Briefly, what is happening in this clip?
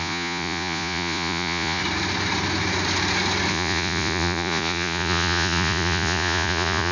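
Japanese rice combine harvester running while it cuts paddy: a steady engine and machinery hum that grows louder as it approaches.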